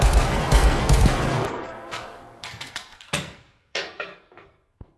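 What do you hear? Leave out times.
Volley of rapid handgun fire from several semi-automatic pistols.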